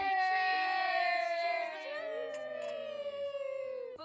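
Several women's voices holding one long sung note together, the pitch sliding slowly downward before they stop near the end.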